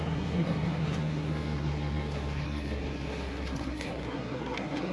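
Steady low hum of a running machine, even throughout, with a few faint ticks.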